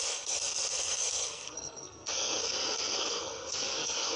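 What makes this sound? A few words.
machine gun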